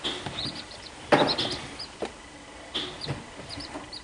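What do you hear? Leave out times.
Seven-day-old corncrake chicks cheeping: short high peeps repeated many times, in quick runs. A few sharp knocks and rustles of handling sound among them.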